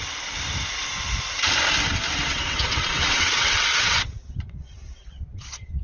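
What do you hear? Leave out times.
Cordless drill boring into the steel wall of an old cement mixer drum.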